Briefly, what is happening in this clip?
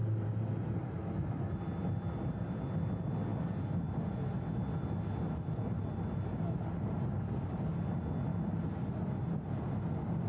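A rigid inflatable boat's engine pulls away and runs at speed, with water rushing past the hull and wind buffeting the microphone.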